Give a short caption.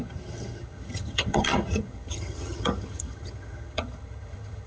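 Scattered clicks, light knocks and rubbing from metal hand work on a fryer's drain pipe.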